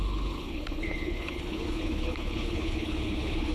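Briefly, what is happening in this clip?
Motorcycle engine running as the bike is ridden slowly, a steady low drone. A few sharp clicks and one short high beep are heard over it.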